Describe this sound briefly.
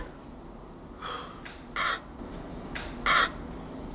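Dishes and cutlery clinking and scraping in a string of short separate sounds.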